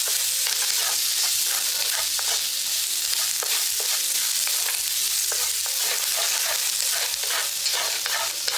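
Chopped red onion and minced garlic sizzling in hot oil in a pan, stir-fried with a wooden spatula that scrapes and pushes them around in repeated strokes.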